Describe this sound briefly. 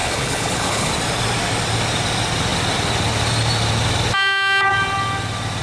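Emergency vehicles' engines and city traffic, with sirens.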